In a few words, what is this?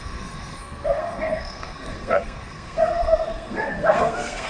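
dog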